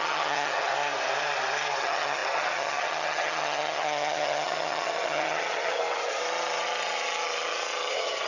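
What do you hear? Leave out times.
Dodge Ram pickup's common-rail Cummins diesel engine at full throttle under heavy load, pulling a weight sled.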